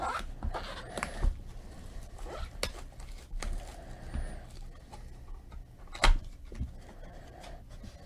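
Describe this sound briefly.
Gloved hands opening cardboard trading-card boxes and handling the foil-wrapped packs inside. Faint, irregular tearing, scraping and rustling with occasional light knocks.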